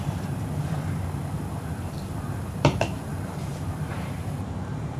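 Steady low noise of a stove heating a steel pot of water, with two sharp clicks close together about three seconds in.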